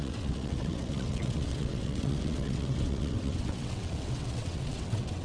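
Steady low rumble of a vehicle driving on a rain-wet highway, heard from inside the cab: engine and tyre noise with a hiss of water from the road.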